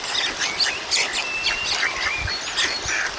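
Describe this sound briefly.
Small birds chirping and twittering over a steady hiss of rain.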